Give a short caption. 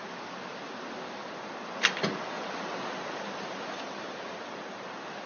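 An American flatbow being shot.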